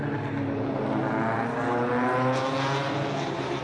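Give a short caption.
Super TC 2000 touring cars driving past one after another, their engines rising and falling in pitch with each pass.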